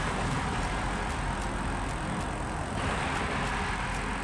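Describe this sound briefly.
Wind buffeting the microphone.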